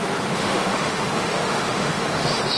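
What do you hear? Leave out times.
Steady rush of a mountain stream with rain falling on its pool.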